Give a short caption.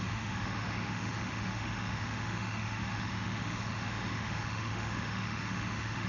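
Engine of a Soilmec SM-14 mini piling rig running steadily at an even pitch while its hydraulic drill mast is swung towards upright.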